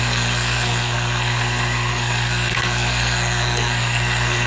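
Steady low electrical hum, with one short click about two and a half seconds in as a laser-cut plywood piece is pushed out of the sheet.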